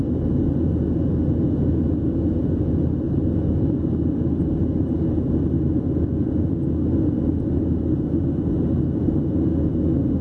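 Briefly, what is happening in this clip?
Cabin noise of a Boeing 737-800 in flight after takeoff, heard at a window seat over the wing: its CFM56-7B turbofan engines and the rushing air make a steady, deep, even noise with a faint steady whine on top.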